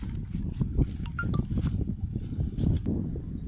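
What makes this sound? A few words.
bird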